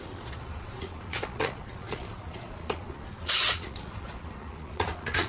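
Small metal clicks and clinks of wheel nuts being fitted by hand to a caravan wheel, with one brief, louder rasp of noise a little past halfway.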